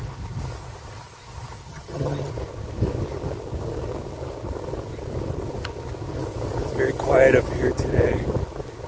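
Wind rumbling on a phone microphone while riding a bicycle: a steady low rumble, with a short stretch of voice about seven and a half seconds in.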